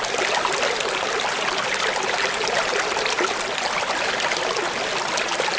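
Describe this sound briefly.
Running water rushing steadily, like a stream: an even, hissy wash with no rumble beneath it.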